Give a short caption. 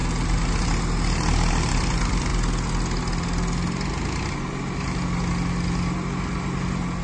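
JCB 3DX backhoe loader's diesel engine running under load as the backhoe arm digs and swings soil.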